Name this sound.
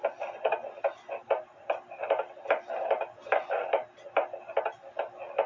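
clock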